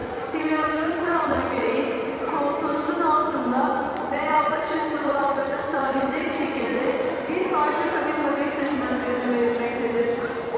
Dalaman airport, Turkey - 919 airport announcements
Recording of airport announcements for a flight to Istanbul.
AB stereo recording made from internal mics of Tascam DR 100 MK III.
24 September 2022, ~12:00